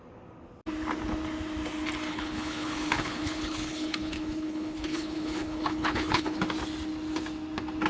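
Canon LBP113W laser printer running as it feeds and prints a page: a steady mechanical hum with a low tone and scattered clicks. It starts abruptly about a second in.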